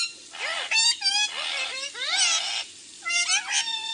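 Indian ringneck parakeets squawking and chattering: a run of short, high, gliding calls, a brief pause about three seconds in, then more calls.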